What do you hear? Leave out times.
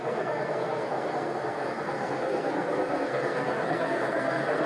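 Three-rail O gauge model trains running on the layout's track.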